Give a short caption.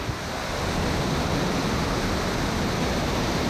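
Steady rushing of a waterfall, a loud even noise.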